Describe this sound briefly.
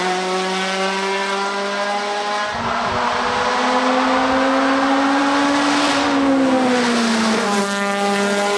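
Škoda Fabia FR16 hill-climb race car engine revving hard under full throttle. The pitch climbs again and again and drops sharply at each gear change or lift for a bend.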